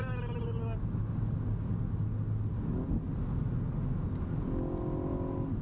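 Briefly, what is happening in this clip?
Cabin sound of a Ford Fiesta ST Mk8 at motorway speed: a steady low drone from its 1.5-litre turbocharged three-cylinder engine, mixed with tyre and wind noise, as the car eases from about 165 to 150 km/h.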